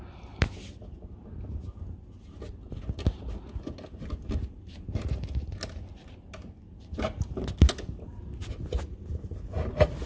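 Scattered small clicks and scrapes of an insulated screwdriver and a cable being worked into a plastic terminal block, with a couple of sharper clicks among them.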